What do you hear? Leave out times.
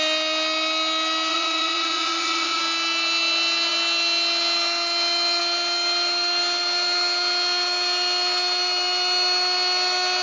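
Small compressed-air motor, driven by air from a trompe ram, spinning up from a standstill.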